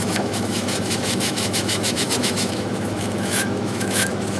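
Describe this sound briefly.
A small hand tool scraping and scrubbing caked grime off a 1958 Harley-Davidson Sportster's engine case, in runs of quick rasping strokes with pauses between them.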